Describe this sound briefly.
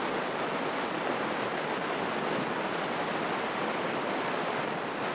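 Steady, even rushing noise in a light airplane's cockpit, typical of the engine running while the plane sits on the ramp, with no distinct engine note.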